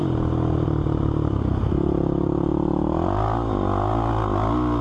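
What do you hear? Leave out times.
Sport quad (ATV) engine running hard, its pitch rising and falling as the rider revs and shifts.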